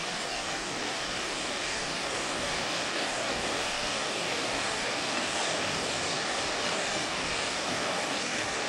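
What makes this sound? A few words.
waterfall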